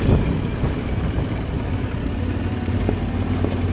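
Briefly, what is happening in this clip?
Adventure motorcycle engine running steadily under way on a trail, with wind rushing over the microphone and a few knocks along the way.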